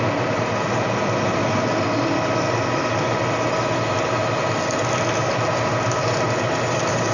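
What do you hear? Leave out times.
Metal lathe running under power with flood coolant, cutting a bore through a round coupling blank: a steady gear whine from the headstock with coolant splashing off the spinning chuck.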